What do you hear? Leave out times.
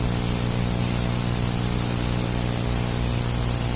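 Steady electrical hum under hiss on the soundtrack.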